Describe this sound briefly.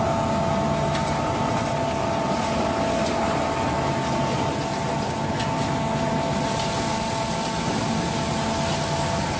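Mobile concrete mixer-pump machine running steadily: a loud, even mechanical noise from its electric motor and turning mixing drum.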